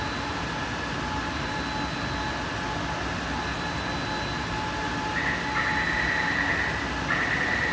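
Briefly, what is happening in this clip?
Taipei Metro Circular Line train standing at the platform, its equipment giving a steady hum with thin steady tones.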